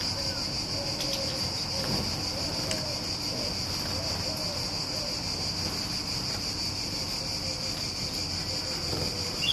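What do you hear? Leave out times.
Steady, high-pitched drone of insects, with three short bird chirps rising above it.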